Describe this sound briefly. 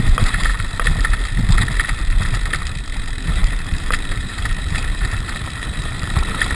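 Rigid 29er mountain bike ridden over a loose gravel road: wind buffeting the microphone over a rumble of tyres on stones, with frequent small knocks and rattles from the bike.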